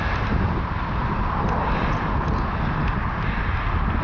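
Steady wind buffeting on an action camera's microphone and tyre noise as a gravel bike rolls along wet pavement, with a few faint ticks.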